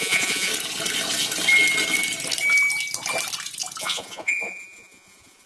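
Water gushing into the drum of a Haier top-loading washing machine as its inlet valve opens and the machine fills. The flow cuts off about four seconds in, comes back briefly and dies away.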